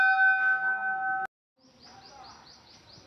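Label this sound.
temple bell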